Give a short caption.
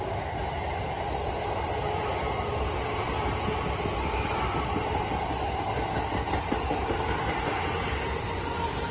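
Red Keikyu 1000-series electric train passing close by: wheels clattering over the rail joints in a quick run of clicks early on, over a steady motor whine and rumble.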